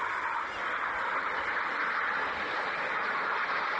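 Steady rushing jet noise from a formation of BAE Hawk jet trainers flying past at a distance, growing a little louder about half a second in.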